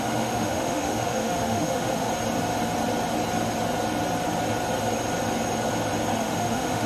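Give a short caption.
Vacuum cleaner running steadily, its nozzle held against a bare stomach.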